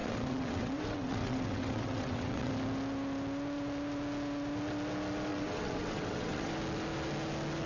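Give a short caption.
Off-road racing trophy truck's engine heard onboard at high revs, its pitch repeatedly climbing and dropping with the throttle over a steady rush of road noise.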